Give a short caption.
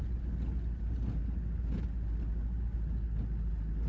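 Car driving at a steady speed, heard from inside the cabin: a steady low rumble of engine and road noise.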